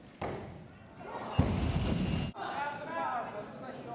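Loaded barbell with bumper plates dropped on the lifting platform: a thud about half a second in, then a louder crash lasting about a second that cuts off suddenly. Voices start up near the end.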